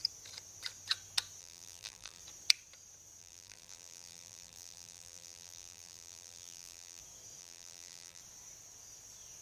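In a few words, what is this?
trolling motor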